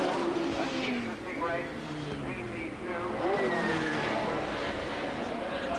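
Racing saloon cars passing at speed with their engines at high revs, the engine pitch falling as they go by.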